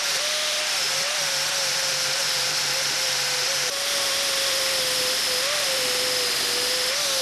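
Angle grinder with a sanding flap disc grinding steel, a steady grinding hiss over the motor's whine, which dips briefly in pitch a few times. The disc is cleaning up an old weld on a cleaver's blade-to-tang joint.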